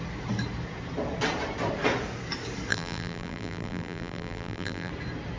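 A metal spoon clinking and scraping against the inside of a heavy black pot as rice is scooped out. It is a few scattered clinks with a busy run of scrapes about one and a half seconds in, over a steady low room hum.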